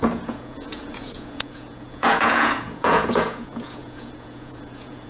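A metal fork scraping and clinking against a glass bowl while working a dry, crumbly crumble-topping mixture, with two louder scrapes about two and three seconds in.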